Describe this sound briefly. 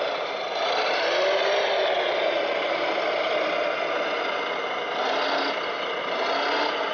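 Radio-controlled Volvo wheel loader model working its bucket, its motors and hydraulics whining up and down in pitch over and over against a steady mechanical hum.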